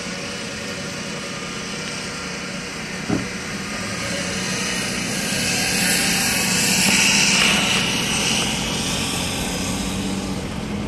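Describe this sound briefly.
Car engine and tyre noise heard from inside the cabin: a steady low hum while driving slowly.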